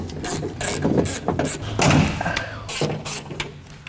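Irregular rustling of a car door's plastic vapor barrier and wiring being handled, with scattered knocks and clunks from the door shell as parts inside it are worked loose.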